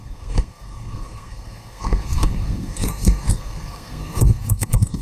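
Computer keyboard typing: irregular key clicks, sparse at first and coming thicker from about two seconds in.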